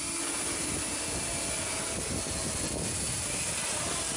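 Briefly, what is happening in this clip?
Multirotor drone (the FireDrone prototype quadcopter) flying, its propellers giving a steady buzzing hum over the rushing and crackling of a large open fire.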